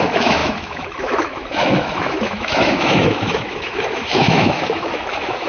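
Shallow muddy water splashing again and again as bamboo polo fish traps are plunged down into it. There are several loud splashes about a second apart.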